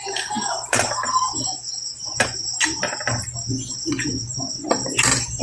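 Crickets chirping steadily in the background, with a few sharp clicks and taps from eating at the table as grilled chicken is pulled off its skewer by hand and a spoon is used; the loudest tap comes near the end.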